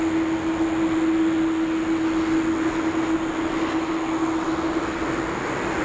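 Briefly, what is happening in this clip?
Boeing 787-8 airliner's jet engines running near idle as it taxis.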